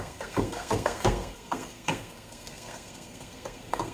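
Wooden spoon stirring thick, creamy cooked millet in a pan: irregular soft clicks and scrapes, most of them in the first two seconds, then sparser.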